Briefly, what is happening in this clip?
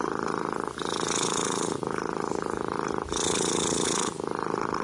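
A cat purring steadily.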